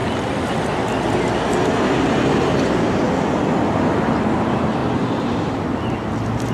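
Steady outdoor rumble of vehicle traffic, swelling slightly a couple of seconds in and then easing off.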